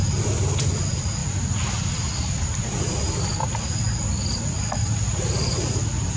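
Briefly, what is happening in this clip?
Insects droning in the trees.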